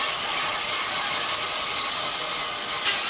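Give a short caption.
Bandsaw running and cutting a curve through a thick wooden board.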